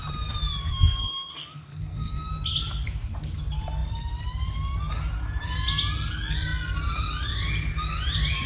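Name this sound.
animal calls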